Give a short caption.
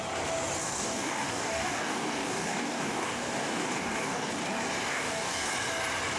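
A Tokyo Metro 7000 series electric train runs past at a level crossing.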